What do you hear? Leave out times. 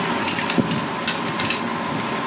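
Scattered sharp clicks, knocks and scrapes of a small knife and hands working on red clam (ark shell) shells at a steel sink, over a steady background noise with a faint steady hum.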